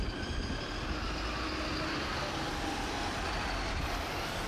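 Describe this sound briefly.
Emergency vehicle sirens going past.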